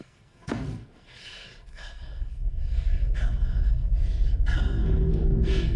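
A man's gasping breaths, about one a second, over a low rumble that swells from about two seconds in. A single sharp knock comes just before the first second.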